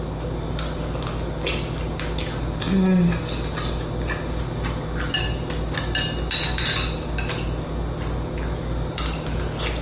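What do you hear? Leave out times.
Eating clams in garlic butter with the fingers: clam shells clicking against a glass bowl and against each other, with wet mouth sounds as the meat is sucked from the shells.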